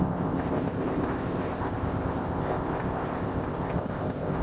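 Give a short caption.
Wind buffeting the microphone on a moving motorcycle: a steady, loud low rush that drowns out any clear engine note.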